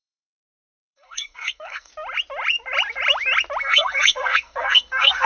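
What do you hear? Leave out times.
Small rodent squeaking.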